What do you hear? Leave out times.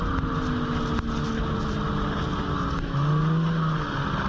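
Snowmobile engine running under throttle while riding, its pitch sinking and rising again as the throttle changes.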